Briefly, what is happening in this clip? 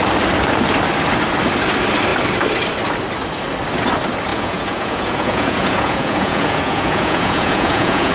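Cab noise of a Bedford 4x4 truck driving on a rough dirt road: the engine running under a dense rattle and road noise. The level rises and falls in a few slow swells.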